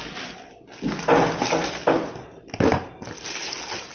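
Cardboard box and its packaging being opened and handled: rustling and scraping of card, with louder bursts of handling about two seconds and two and a half seconds in.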